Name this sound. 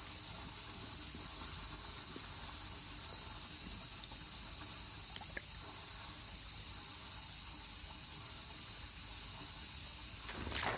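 cicada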